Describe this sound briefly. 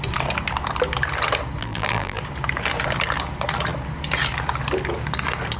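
A utensil stirring a pot of seafood in coconut milk, clinking and scraping against the pot again and again at an uneven pace.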